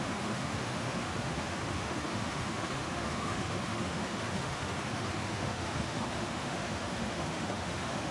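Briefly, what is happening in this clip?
Small rocky stream tumbling around a boulder in a low cascade.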